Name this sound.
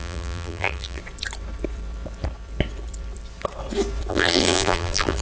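eating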